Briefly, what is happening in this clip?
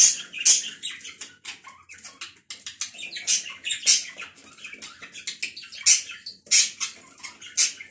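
Caged budgerigars chattering: a continuous stream of short chirps, clicks and warbling squawks.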